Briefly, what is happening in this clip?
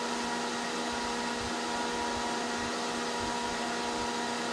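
Small computer fan running steadily, a hum with a faint whine over hiss, as it drives a test-rig anemometer.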